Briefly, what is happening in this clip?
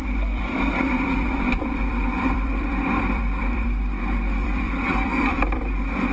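Jet boat speeding through river rapids: a steady low rumble of wind and rushing water.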